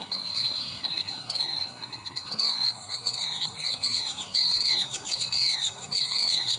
Killdear and Red-winged Blackbirds chirping
Killdears and Red-winged Blackbirds sing and chirp / chatter on the early spring evening. City noise in BG.
ambiance, bird, birds, birdsong, chirping, field-recording, nature, singing, songs